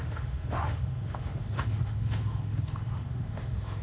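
Footsteps on a path littered with dry leaves and banana-plant debris: irregular crunches and snaps over a steady low rumble.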